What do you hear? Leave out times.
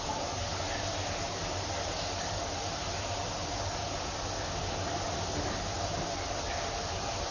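Shower running steadily, water spraying from the shower head.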